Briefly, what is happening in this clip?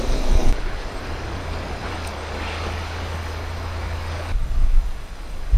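Strong gusty wind buffeting the microphone, a low rumble that comes and goes in gusts.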